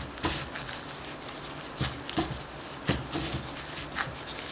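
A gloved hand pressing and squishing shaggy, slightly sticky soft-pretzel dough in a glass bowl to gather the last dry flour into one lump: soft irregular squelches and pats, one or two a second.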